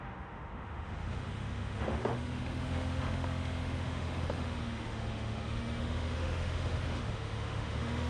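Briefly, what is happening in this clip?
A 2022 Chevy Colorado ZR2's 3.6-litre V6 engine.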